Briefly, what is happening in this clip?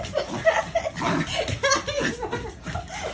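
A woman laughing and giggling in short, broken bursts as the dogs climb on her and nuzzle her face.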